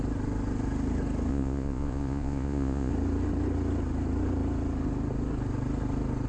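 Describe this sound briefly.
Dirt bike engine running steadily under the rider as it travels along a dirt trail, its pitch holding fairly level with no sharp revs.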